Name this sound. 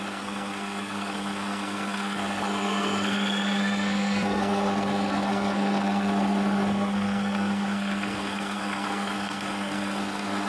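lathe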